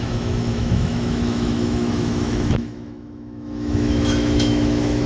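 A steady low hum with a low rumble underneath, and one sharp click about two and a half seconds in.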